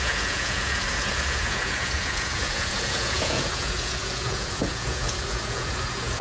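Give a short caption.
Boneless tilapia fillets frying in butter in a pan, with a steady sizzle.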